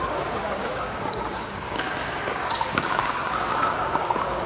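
Pickleball paddle striking the plastic ball: a sharp pop about three seconds in, over the steady background noise of the courts.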